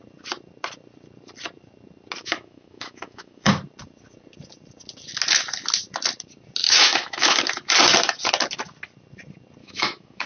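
Trading cards handled with light, scattered clicks, then past the middle a hockey card pack's wrapper is torn open with loud crinkling.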